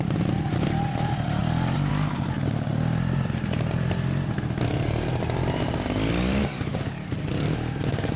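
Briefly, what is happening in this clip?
Trial motorcycle engine running, its pitch rising and falling with the throttle, with people talking in the background.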